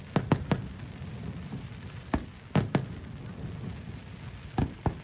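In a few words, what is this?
fireworks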